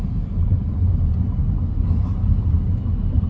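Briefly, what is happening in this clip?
Steady low road and engine rumble heard inside the cabin of a car driving along a paved road.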